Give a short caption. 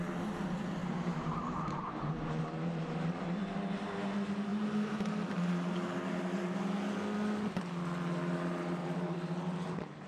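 Formula 4 single-seater race car engines running at speed, the engine note stepping up and down with gear changes. Later a car accelerates hard, its pitch climbing and dropping back at each of several upshifts.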